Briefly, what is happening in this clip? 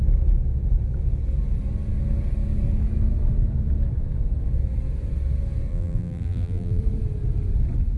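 A vehicle's engine running steadily under a heavy low rumble of road and drive noise.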